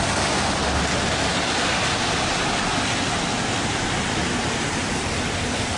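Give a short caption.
Gusty wind rushing across the microphone ahead of a rain storm, with passing traffic underneath.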